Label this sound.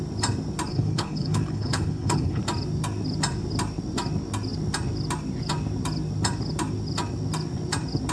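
ticking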